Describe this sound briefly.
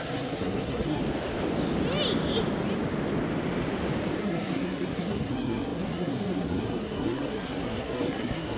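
Steady wind buffeting the microphone over surf breaking on an open ocean beach.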